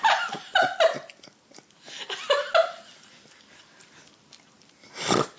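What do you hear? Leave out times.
A person's held-back laughter in a few short bursts, over the wet smacking and clicking of a chihuahua licking peanut butter from its mouth.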